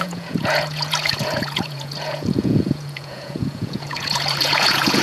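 Water splashing and trickling against the side of an aluminium boat as a large catfish is held in the water alongside it, the splashing growing louder about three and a half seconds in.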